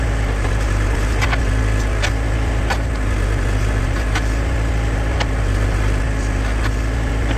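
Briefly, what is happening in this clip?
Backhoe loader's engine running steadily while the backhoe arm digs and swings.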